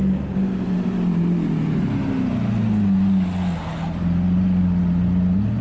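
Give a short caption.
Porsche Cayman's flat-six engine revving again and again as it creeps along in traffic, its pitch swinging up and down with each press of the throttle.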